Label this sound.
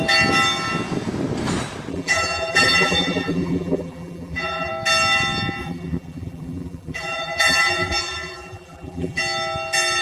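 church bell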